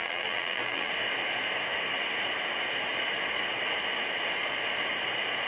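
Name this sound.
heat gun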